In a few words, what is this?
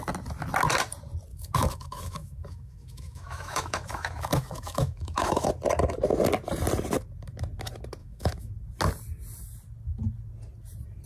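slime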